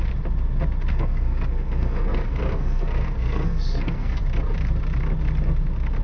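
Semi truck's diesel engine running steadily, heard from inside the cab, with scattered light clicks and rattles over it.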